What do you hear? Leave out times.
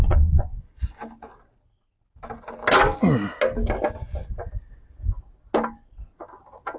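Socket ratchet working the bolts of a motorcycle fuel pump retaining plate, with hand and tool noise on the steel tank.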